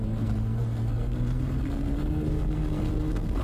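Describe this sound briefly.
Toyota pickup truck's engine revving up and down as it is driven hard across a grass field, heard from the open bed over a steady low rumble of wind and tyres.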